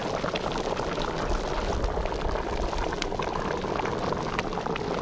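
A thick coconut-milk Ital stew bubbling steadily in a pot over a wood fire, cooking down, with many small pops.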